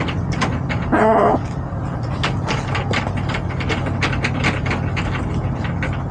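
Backyard hens pecking and scratching close by: a run of light clicks and taps, with one hen's short call about one and a half seconds in. A steady low hum lies underneath.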